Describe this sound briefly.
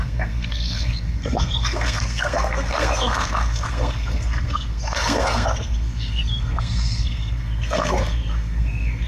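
Hands splashing and sloshing through shallow water in irregular bursts as fish are grabbed by hand, with pauses between the splashes.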